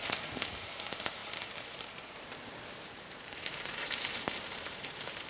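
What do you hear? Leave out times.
Crab and potato cake frying in a pan of oil and butter.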